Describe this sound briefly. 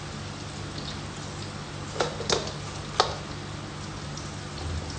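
Potato sticks frying in hot oil with a steady sizzle, during the first of two fries for crisp fries. A few sharp clicks.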